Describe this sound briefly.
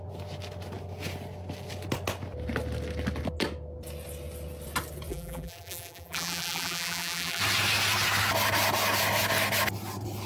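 Household items being handled during restocking, in a run of short clips: scattered clicks and taps and rubbing or rustling of packaging.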